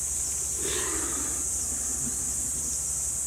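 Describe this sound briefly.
A steady high-pitched insect drone, such as cicadas or crickets.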